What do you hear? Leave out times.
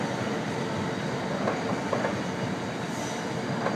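Freight train of hopper wagons rolling across an old iron arch railway bridge: a steady rumble of wheels with irregular clacks and knocks throughout.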